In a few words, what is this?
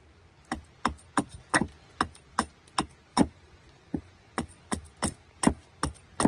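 wood chopping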